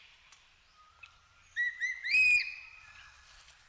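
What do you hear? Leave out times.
A blue magpie calling.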